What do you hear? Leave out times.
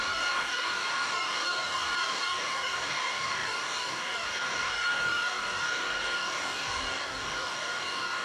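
Steady high-pitched whine of jet turbines running, several tones held over a broad rush of noise.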